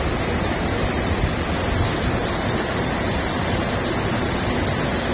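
Heavy rain pouring down in a steady hiss, with gusty wind rumbling on the microphone now and then.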